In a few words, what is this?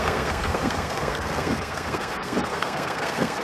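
rain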